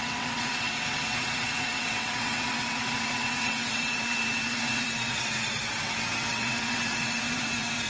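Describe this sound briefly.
Magnetic drill press motor spinning up and running with a steady whine as its annular cutter bores through steel plate. The pitch sags a little as the cutter takes load.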